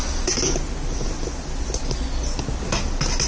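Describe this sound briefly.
Handling noise: a handful of sharp clicks and light knocks at irregular intervals, over a low steady hum.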